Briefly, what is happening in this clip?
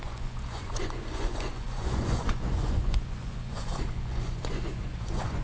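Walking footsteps on grass and dry mulch, irregular soft scrapes and crunches, over a faint steady low hum.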